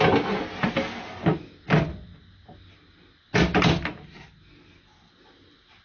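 Air fryer's plastic pull-out basket sliding and scraping in its housing, with a knock, then pushed back in and shut with two sharp clunks about three and a half seconds in.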